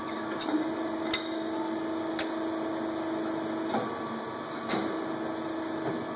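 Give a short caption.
Vertical impact extrusion press cold-extruding aluminium capacitor shells: a steady machine hum.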